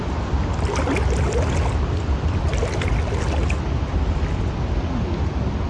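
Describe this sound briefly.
Lake water lapping faintly against a rocky shore.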